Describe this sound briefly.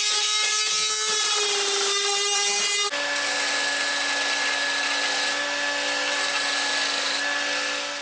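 A small handheld power tool's motor runs with a steady whine as it is worked along the edge of a wooden drawer box.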